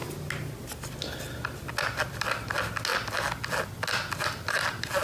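Plastic gear train of a Shark robot vacuum's drive wheel turned by hand, giving faint, irregular clicking and grinding that comes thicker from about two seconds in. The grinding is a sign that the plastic gear housing may be worn and the two top gears are not meshing.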